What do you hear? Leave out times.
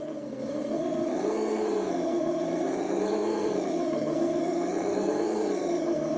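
Simulated Land Rover V8 engine sound from an ESP32 RC sound controller, played through a small speaker.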